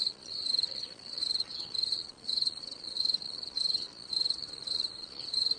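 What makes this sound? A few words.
cricket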